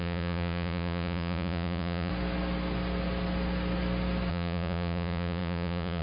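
Steady electrical mains hum with a faint hiss under it, unchanging throughout.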